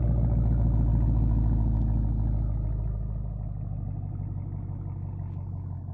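Chevrolet Camaro SS's 6.2-litre V8 idling, heard close to the exhaust tip as a steady low rumble. It eases slightly in loudness after about three seconds.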